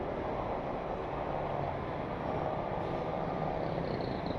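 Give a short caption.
Honda Pop 100 motorcycle's small single-cylinder engine running steadily as it rides slowly through dense traffic, with the engines of other motorcycles and cars close around it.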